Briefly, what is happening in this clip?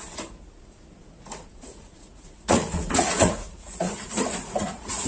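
Knife scraping and cutting the packing tape on a cardboard box, with scattered clicks and scrapes.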